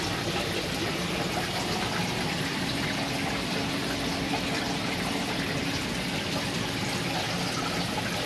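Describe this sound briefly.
Steady running and trickling water from a saltwater aquarium's circulation and filtration.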